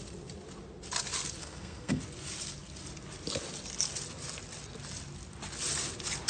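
A plush toy being pushed and dragged through dry leaves and bark mulch: irregular rustling and scraping, with a few knocks and one sharp click near the end.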